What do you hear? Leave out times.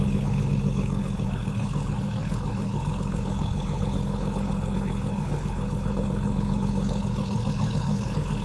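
A classic car's engine runs at a steady idle.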